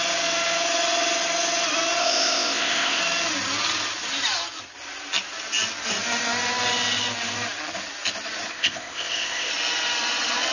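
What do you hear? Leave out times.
Carving chainsaw running hard as it cuts into a wooden log, its pitch shifting with the load.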